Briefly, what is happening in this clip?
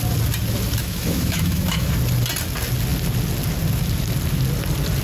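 Mussel omelettes and bean sprouts frying on a large flat iron pan, with metal spatulas scraping and clicking on the iron now and then. Under it runs a loud, steady low rumble.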